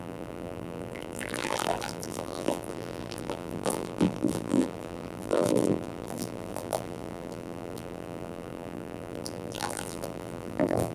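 Spoonfuls of liquid seasoning dripping and splashing as they are poured into a metal measuring spoon and tipped into the water in a rice cooker's inner pot, with light taps of the spoon on metal. The sounds come as a handful of separate small splashes, the loudest about five and a half seconds in.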